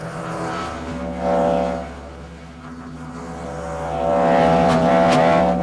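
Big Bear BBC72 wood chipper's V-twin gas engine running steadily. From about four seconds in it gets much louder as the chipper grinds and cracks through hard oak limbs fed into the chute.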